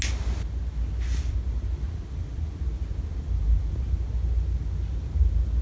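A single sharp click of a small rocker switch being flipped, switching on the laser power meter, followed by a faint brushing sound about a second later.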